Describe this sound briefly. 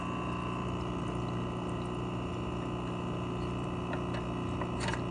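Aquarium filter pump running steadily.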